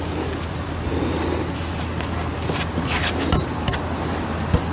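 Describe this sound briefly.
Steady, high-pitched chorus of insects, with a few light knocks and shuffles as timber is handled.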